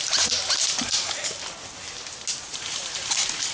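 Airsoft guns firing single shots: sharp snaps at irregular intervals, several close together at the start, a lull in the middle, then a few more.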